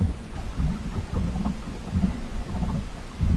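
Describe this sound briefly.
Water slapping against the hull of a small boat: uneven low thumps throughout.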